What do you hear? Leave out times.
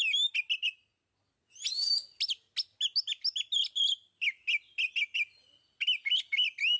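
Oriental magpie-robin (kacer) singing: loud, repeated phrases of quick whistled notes in short runs with brief pauses between them, broken now and then by a harsh, scratchy note.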